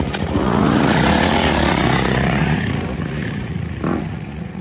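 Four-stroke dirt bike engine revving, its pitch climbing and then dropping back, loudest about a second in and fading away as the bike moves off.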